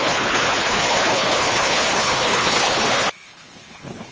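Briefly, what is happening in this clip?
F/A-18 Super Hornet twin jet engines: a high whine of idling turbofans with several steady high-pitched tones.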